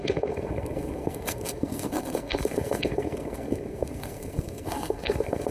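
Improvised foley: crisp clicks in pairs about half a second apart, the pair repeating three times, over a low, continuous crackling and crunching.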